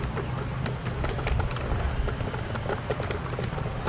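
Outdoor background rumble on a handheld phone microphone, with scattered light clicks and taps while walking.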